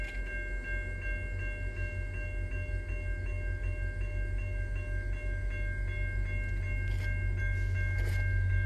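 Railway level-crossing warning bell ringing in a rapid, even rhythm, over the low rumble of a slow-approaching VIA Rail passenger train that grows louder toward the end.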